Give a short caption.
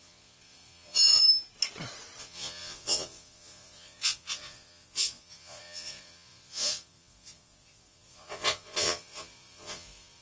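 Socket ratchet clicking and metal tools clinking as the chain adjuster bolts on a motorcycle swingarm are loosened.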